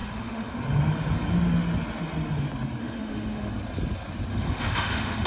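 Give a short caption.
Mack side-loader recycling truck's diesel engine running with a steady hydraulic hum as the automated arm grabs, lifts and tips recycling carts.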